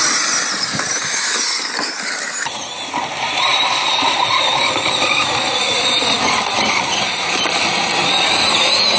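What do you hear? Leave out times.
Brushless electric RC rally car driven hard on dirt: the motor's whine rises and falls in pitch as it accelerates and slides, over the rushing scrabble of tyres throwing dirt. The sound comes in several passes with abrupt breaks between them.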